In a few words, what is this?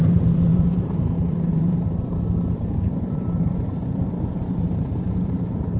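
combine harvester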